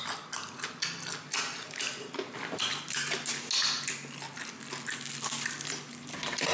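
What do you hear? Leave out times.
Crispy fried chicken wings being bitten, torn apart and chewed: irregular sharp crunches and crackles of the fried skin, one after another.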